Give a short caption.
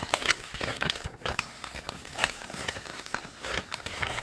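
Paper packing wrap crinkling and rustling as it is unfolded and pulled open by hand.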